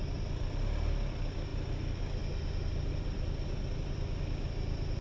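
Ford Bronco Sport's engine running steadily at low revs as the SUV crawls up a dirt trail, a loud low rumble with a thin steady high tone above it. It cuts off abruptly near the end.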